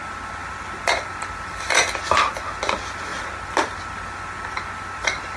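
Camera kit parts being handled: about five light clicks and taps spread over several seconds, the loudest a cluster about two seconds in and a sharp single click near four seconds.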